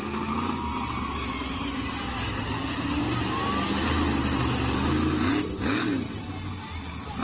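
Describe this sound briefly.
Monster truck engine revving hard again and again as the truck drives and jumps on a dirt arena, its pitch climbing and falling with each burst of throttle.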